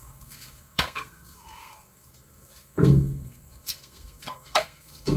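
Footsteps and knocks as a person climbs a metal stepladder against the side of a fire truck: a sharp knock, then a heavy thump about three seconds in, the loudest sound, a few lighter clicks, and another thump near the end.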